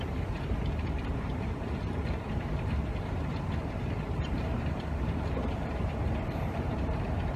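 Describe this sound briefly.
Steady low rumble and hum of a running escalator with station machinery behind it, growing slightly louder as it goes.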